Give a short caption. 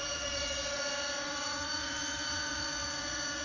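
Radio-controlled model helicopters hovering and flying low: a steady, high, many-toned whine from their motors and rotors. The pitch wavers a little as they manoeuvre.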